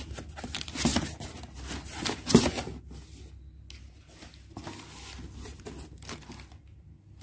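Cardboard box flaps being handled and pulled open, with rasping scrapes of cardboard and a rustle of plastic wrapping. The two loudest scrapes come about one second and two and a half seconds in, followed by softer scrapes and clicks.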